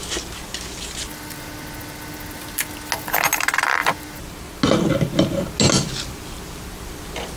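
Crankshaft and its gears being set into a machined aluminium crankcase and lifted out again for a test fit, with scattered metallic clinks and knocks and a short rustle of handling about three seconds in. The parts are being tried for clearance between rounds of grinding.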